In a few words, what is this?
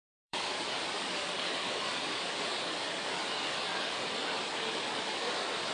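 waterpark water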